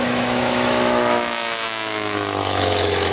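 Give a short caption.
Pitts aerobatic biplane's piston engine and propeller running at power in flight.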